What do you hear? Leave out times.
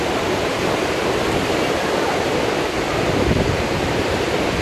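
Steady wash of Gulf surf breaking along the beach, heard from high above.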